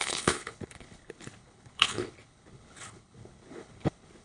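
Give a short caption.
A person biting and chewing toast dipped in runny egg yolk: a string of short crunches and mouth clicks.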